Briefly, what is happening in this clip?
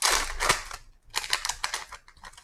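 Foil wrapper of a Panini Contenders football card pack being torn open and crinkled, in several rustling bursts.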